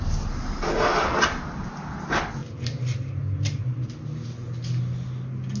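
Plastic spreader scraping body-filler glaze across a car's deck lid, with a rough scrape about half a second in. Partway through the sound changes to a steady low hum with scattered light clicks and crinkles.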